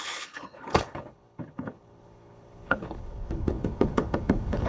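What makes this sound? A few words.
circular saw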